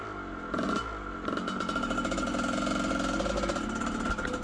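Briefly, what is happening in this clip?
Kawasaki KDX220 two-stroke dirt bike running along a rough trail.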